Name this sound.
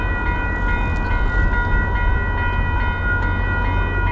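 crossing bell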